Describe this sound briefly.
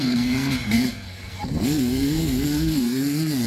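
2001 Kawasaki KX250's two-stroke single-cylinder engine running and revving, its pitch rising and falling again and again with the throttle.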